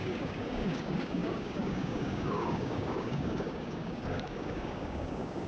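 Wind buffeting the microphone over sea waves washing against shoreline rocks, a steady rushing noise.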